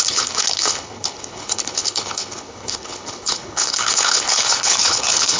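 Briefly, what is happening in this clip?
Foil seasoning sachets of instant Korean ramyun being torn open, crinkled and squeezed out over the pot, in uneven crackling bursts.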